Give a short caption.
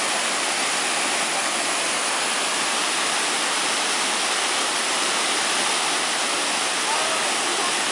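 Waterfall: white water rushing down a sloping rock face, a loud, steady, unbroken rush of noise.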